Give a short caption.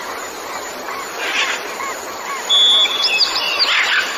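Mixed birdsong: several birds calling, with thin high whistles, small hooked chirps and a few louder, harsher calls, over a steady outdoor background.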